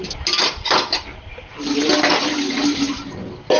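Washing up at a stainless-steel sink: water running, with stainless pots, a colander and utensils clattering as they are set in a wire dish rack. The loudest clatter comes near the end.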